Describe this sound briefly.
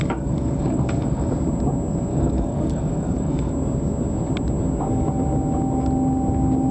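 Passenger train running at speed, heard from inside the carriage: a steady rumble of wheels on rails.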